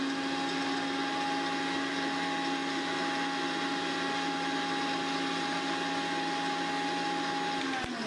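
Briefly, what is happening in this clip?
Pieces of Marie biscuit clinking into a stainless-steel mixer-grinder jar.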